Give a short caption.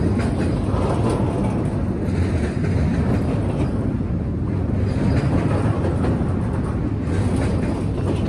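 A freight train rolling past at trackside: a steady heavy noise of cars and wheels on the rails, with repeated clicks as the wheels cross rail joints.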